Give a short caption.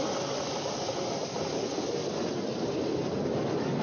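BDZ steam locomotive 46.03 passing close by, its steam hissing over the rumble of wheels on the rails.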